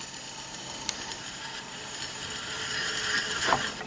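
Read/write heads of an opened Quantum ProDrive ELS hard drive scraping against the platter as the platter is turned slowly by hand. It is a faint, gritty scratching with small ticks that grows a little louder toward the end. It is the sound of a head crash, the heads colliding with the platter surface.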